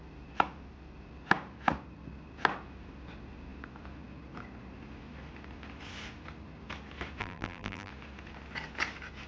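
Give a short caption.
Kitchen knife cutting potatoes into wedges on a wooden chopping board, each cut ending in a knock on the board. Two runs of quick strokes come first.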